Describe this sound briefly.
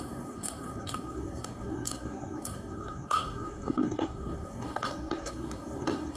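Close-up eating sounds of a crisp snack being bitten and crunched.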